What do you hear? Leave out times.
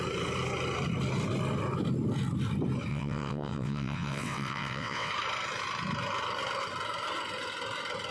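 Powertrac 434 DS Plus tractor's three-cylinder diesel engine running steadily as it pulls a trolley loaded with mud.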